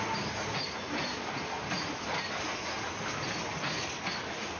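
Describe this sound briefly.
Freight cars rolling past on jointed track: a steady rumble of steel wheels with clicking over the rail joints and some high-pitched wheel squeal.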